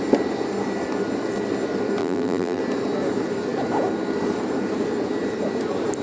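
Steady rushing, machine-like noise, even in level throughout, with one sharp click about half a second in.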